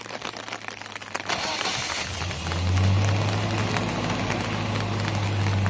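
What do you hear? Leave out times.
Rain pattering.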